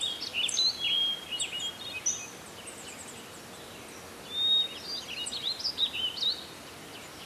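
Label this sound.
bird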